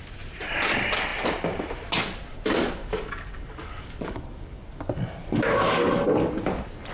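Handling sounds at a wooden bedside cabinet as things are set down and put away: rustling, then two sharp knocks just after two seconds, and a longer rustling scrape about six seconds in.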